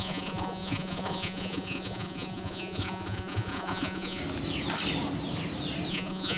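Small birds chirping in a rapid, continuous run of short falling chirps, with a single sharp click about four and a half seconds in.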